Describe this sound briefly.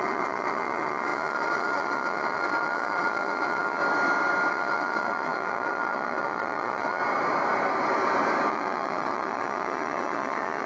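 HO-scale model train running on the layout: a steady rolling noise with long, high squealing tones as a model diesel locomotive hauls a string of tank wagons round a curve.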